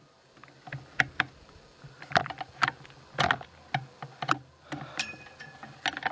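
Irregular clicks, knocks and clatters of a bicycle being handled and set down, about a dozen sharp strokes spread over several seconds, over a steady low hum.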